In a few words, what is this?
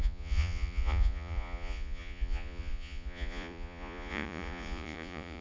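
microphone handling noise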